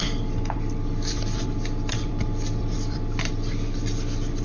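Baseball trading cards being flipped through by hand: a few soft, scattered clicks and slides of card against card, over a faint steady low hum.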